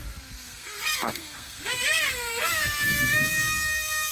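Electric motor of a radio-controlled Su-30 model jet whining as it flies overhead, its pitch swooping up and dropping back several times with throttle changes, then holding steady near the end.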